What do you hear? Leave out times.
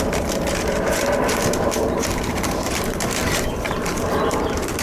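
Plastic baling straps clicking and rustling as they are pulled and worked through a woven basket by hand to tighten the weave, with many irregular sharp clicks.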